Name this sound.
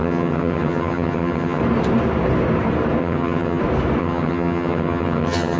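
tape measure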